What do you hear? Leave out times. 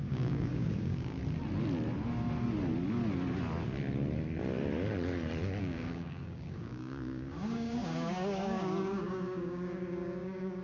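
Several motocross bikes racing, their engines revving up and down as they climb and corner.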